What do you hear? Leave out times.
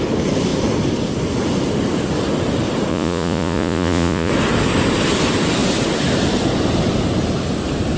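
Ocean surf breaking and washing up a sandy beach, with wind buffeting the microphone.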